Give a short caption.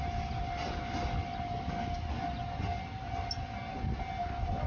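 Steady single-pitch hum over a constant low rumble at a station platform where an electric train stands.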